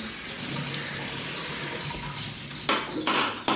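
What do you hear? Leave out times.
A steady rushing noise, like running water.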